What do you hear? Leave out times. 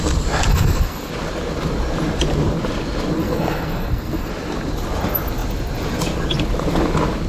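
Mountain bike riding over a dirt trail covered in dry leaves: tyres rolling through crushed leaves, with bike rattle, scattered knocks and wind on the microphone.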